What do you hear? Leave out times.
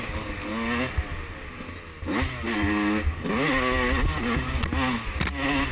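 A 2005 Yamaha YZ125's single-cylinder two-stroke engine revving up and down again and again under riding load, its pitch rising and falling as the throttle is worked on a twisty trail. Scattered sharp knocks and clicks run through it.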